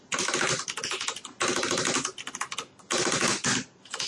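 Computer keyboard being typed on in three quick runs of keystrokes with short pauses between them.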